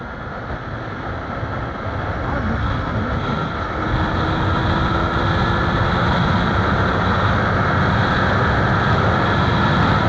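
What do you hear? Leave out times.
Yamaha YZF-R25 motorcycle's 250 cc parallel-twin engine running under way, mixed with wind rushing over the camera microphone.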